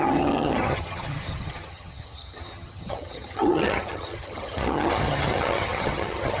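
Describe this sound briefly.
Wild animal calls over splashing water.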